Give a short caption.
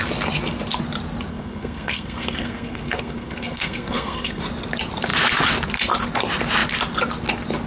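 A person chewing grilled beef with the mouth close to the microphone.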